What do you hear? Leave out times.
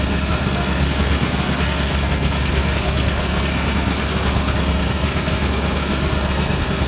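Construction machinery engine running steadily, a constant low drone.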